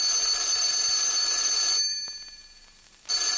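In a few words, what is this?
car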